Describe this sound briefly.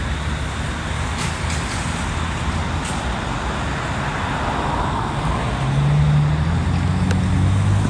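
Road traffic.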